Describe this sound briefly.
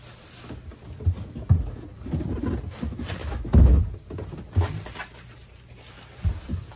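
Packaging being handled while a pair of sneakers is packed: irregular rustling, crinkling, taps and knocks.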